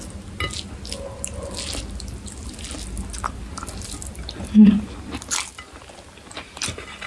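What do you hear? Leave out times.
Close-miked chewing of a mouthful of rice and stir-fried vegetables, faint, with scattered soft wet clicks and smacks of the mouth.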